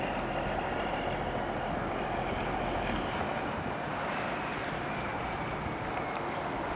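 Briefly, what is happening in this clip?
Wind buffeting the microphone over the steady noise of a harbour quayside.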